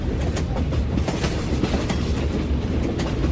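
Subway car running along the track, heard from inside the car: a steady low rumble of wheels on rails, with frequent small clicks and rattles.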